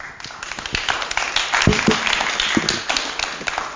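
Small audience applauding, the clapping building up over the first second and thinning out near the end, with a couple of low thuds about two seconds in.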